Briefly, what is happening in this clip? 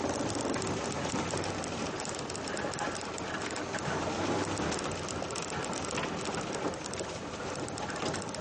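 Off-road 4x4 driving slowly over a rutted dirt track: a steady rumble of engine and tyres, with scattered sharp knocks and rattles from the vehicle as it goes over bumps.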